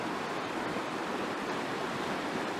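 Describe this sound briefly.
Fast-flowing river rushing over stones and shallow rapids: a steady, unbroken sound of running water.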